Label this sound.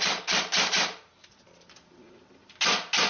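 airsoft gun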